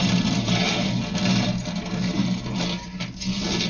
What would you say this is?
Sound effects > Objects / House appliances
Metal stool rolling on the ground.
squeaky, rolling, stool